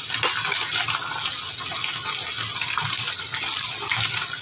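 Thick ginger and sugar syrup bubbling in a pan: a steady hiss with many small pops, as the mixture thickens toward its setting stage.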